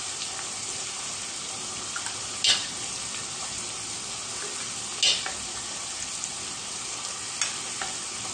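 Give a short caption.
Sauce frying softly in a large stainless steel pot, with sharp knocks of utensils against the pot and a glass as oil is spooned off the top.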